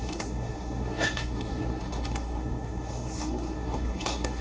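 Trading cards being handled: a few faint clicks and short rustles of card stock, the loudest about a second in and near the end, over a steady low hum.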